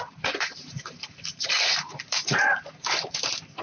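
Foil trading-card packs being torn open and cards handled: a run of short crinkles, rips and rustles. Around the middle come two louder, brief sounds, one with a falling whine-like pitch, of unclear source.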